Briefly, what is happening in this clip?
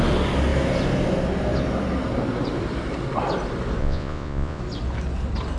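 A small car passes close by on the adjacent road.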